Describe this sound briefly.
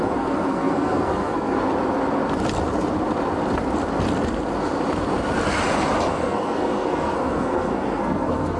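Steady engine and tyre noise heard inside a moving car's cabin, with three brief swells as oncoming cars pass.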